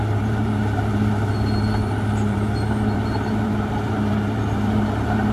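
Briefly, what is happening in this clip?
Diesel engine of a Caterpillar D6R XL crawler bulldozer running steadily under load as it pushes a blade-load of earth down a slope, growing slowly louder as the machine comes closer.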